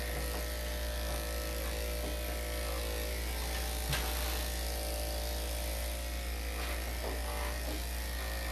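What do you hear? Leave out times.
Electric dog grooming clippers fitted with a #5 blade, running with a steady buzz as they trim a dog's coat.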